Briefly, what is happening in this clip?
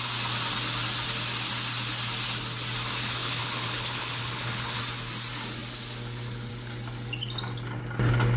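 Delta DP220 drill press running a 2 5/8 inch hole saw through 3/4 inch plywood: a steady motor hum under a hissing cut.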